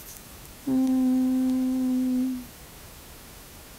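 A woman humming a single steady note with closed lips for about a second and a half, starting about a second in.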